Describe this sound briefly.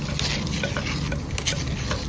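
Fig leaves rustling and brushing close to the microphone as small green figs are thinned off a branch by hand, with a few sharp clicks.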